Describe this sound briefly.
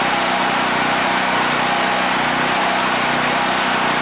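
Yamakoyo SH7000DXE generator's 13 hp single-cylinder YK1300 engine running at a steady level.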